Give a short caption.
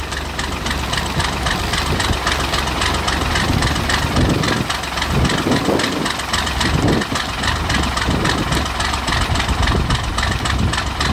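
First-generation Dodge Ram's 5.9-litre Cummins inline-six turbodiesel idling low and steady with an even diesel clatter. It is still cold from a start at about −7 °F, cold enough that it wants to idle at about 400 rpm.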